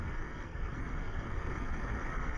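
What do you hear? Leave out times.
Motorcycle riding at a steady pace: the engine running under a steady rush of wind noise on a bike-mounted action camera's microphone.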